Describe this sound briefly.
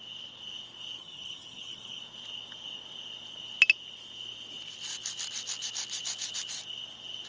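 Rubbing and brushing of small Shimano Deore XT rear derailleur parts, the jockey wheels and their bushings, in a plastic bowl of soapy cleaner, with a few sharp clicks.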